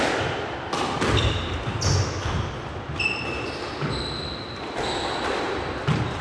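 A squash rally: the ball cracking sharply off racket and walls about once a second, with short high squeaks of court shoes on the floor and low thuds.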